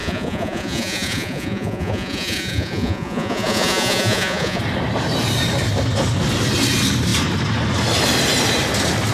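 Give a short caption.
Double-stack intermodal well cars of a BNSF freight train rolling past close by: a loud, steady rumble of steel wheels on the rails.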